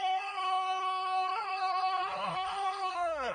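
A Spanish-language football commentator's long goal shout, a single held high note of "gol" lasting about three and a half seconds, whose pitch drops sharply at the end before a breath.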